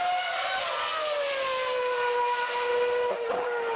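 Formula One car's 2.4-litre V8 engine running at very high revs, a loud whine whose pitch falls through the first two seconds as the car goes by and away, then holds steady.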